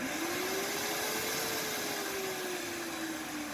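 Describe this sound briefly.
Wolf Gourmet blender motor starting in pulse mode.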